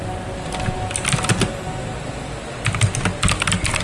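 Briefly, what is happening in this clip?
Typing on a computer keyboard: irregular clusters of key clicks.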